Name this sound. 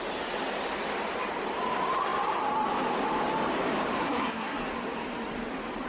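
ambient noise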